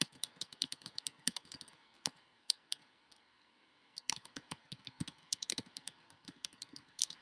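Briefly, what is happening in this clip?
Typing on a computer keyboard: quick runs of key clicks.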